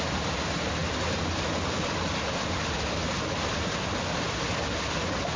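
Artificial waterfall, with water pouring in thin sheets down a stone wall and splashing at its base: a steady, even rushing.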